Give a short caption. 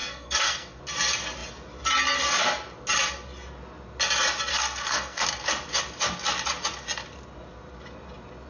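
Sheet-metal scoop scraping and clinking through coal ash and small clinker crusts in a steel ash tray, in three bursts with pauses between; the last burst is a quick run of rattling scrapes.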